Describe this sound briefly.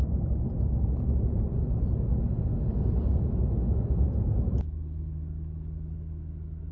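Vehicle driving along a highway.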